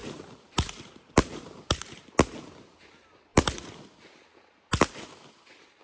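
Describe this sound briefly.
A 25-shot consumer firework cake firing shot after shot.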